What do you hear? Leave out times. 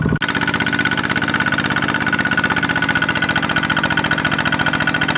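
Single-cylinder diesel engine of a Kubota ZT155 two-wheel power tiller running under load as it hauls a loaded trailer through mud. The sound changes abruptly a few times, and in the last part the engine's beat turns into a strong, rapid, even chugging.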